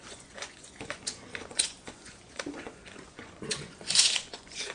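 Close-miked eating: a lettuce-wrapped piece of crispy-skinned roast pork bitten with a loud crunch about four seconds in, amid small wet chewing and mouth clicks.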